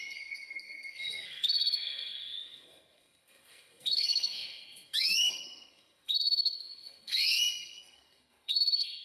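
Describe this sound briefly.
Canary singing.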